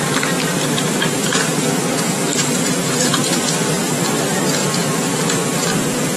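Scattered light clicks and taps of small parts being handled: an anodized visor plate kit being fitted by hand against a Shark motorcycle helmet shell, over a low steady hum.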